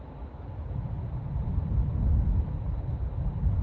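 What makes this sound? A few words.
train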